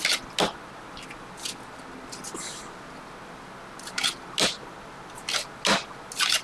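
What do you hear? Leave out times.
Stack of cardboard trading cards flipped through by hand.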